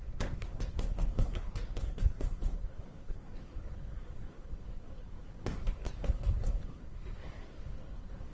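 Knuckles knocking rapidly on a door: a quick run of about a dozen knocks, then a shorter run of about six a few seconds later.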